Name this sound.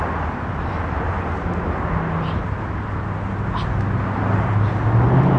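engine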